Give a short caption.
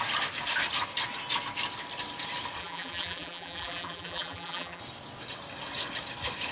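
Balloon whisk briskly stirring cornflour and sugar into cold water in a nonstick pan: faint, quick swishing of the liquid with light taps of the whisk against the pan.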